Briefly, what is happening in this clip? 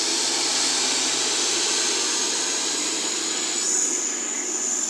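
Class 222 Meridian diesel multiple unit pulling away and passing close by, its underfloor diesel engines running under power.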